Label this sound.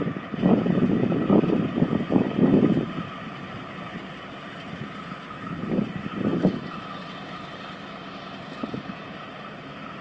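wind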